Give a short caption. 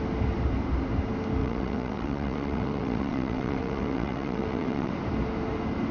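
Cabin noise of a Swiss Airbus A220-100 taxiing: the steady hum of its Pratt & Whitney PW1500G geared turbofans at low thrust over a low, uneven rumble from the wheels on the pavement. A steady mid-pitched tone runs through it.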